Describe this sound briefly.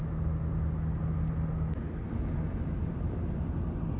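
Engine and road noise heard inside a moving car's cabin: a steady low rumble, with the engine's hum changing pitch a few times.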